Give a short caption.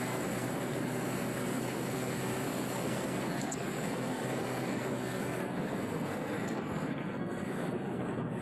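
Steady engine and road noise of a vehicle driving along a highway, heard from on board.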